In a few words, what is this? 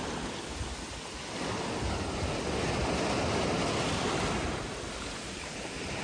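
ocean waves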